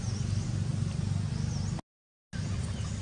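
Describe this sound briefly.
Outdoor ambience of birds chirping over a steady low rumble.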